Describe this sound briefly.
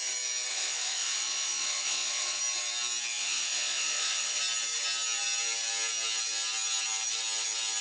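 Cordless angle grinder running at speed with its disc grinding the rivet head off a steel chainsaw chain link: a loud, steady whine with a harsh grinding edge.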